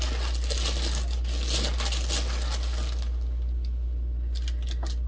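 Hand rummaging in a bag of small zodiac charms: dense crinkling and rustling for about three seconds, then a few scattered clicks, over a steady low hum.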